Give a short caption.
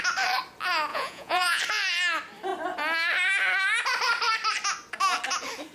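Baby laughing in high-pitched bouts, about five runs of laughter separated by short breaths.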